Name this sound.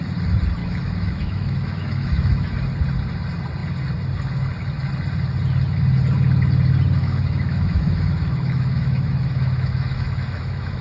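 engine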